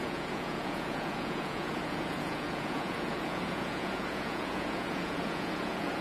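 Steady running noise of a sensor-activated escalator carrying a rider upward: an even rushing hiss with a faint low hum underneath.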